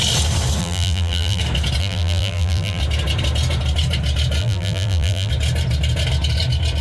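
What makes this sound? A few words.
V8 engine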